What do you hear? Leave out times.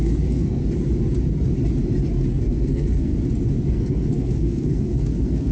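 Steady low rumble of an airliner's jet engines and rushing air, heard from inside the passenger cabin in flight.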